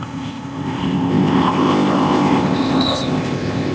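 Diesel-electric locomotive and passenger coaches passing close by, the engine and the wheels on the rails growing louder about a second in and staying loud. A brief high squeak about three seconds in.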